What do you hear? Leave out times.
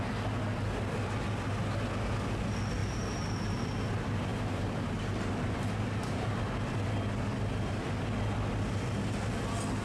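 Steady, loud low machine hum and rumble that keeps an even level without a break.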